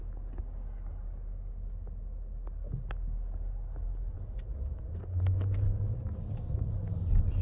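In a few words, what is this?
car engine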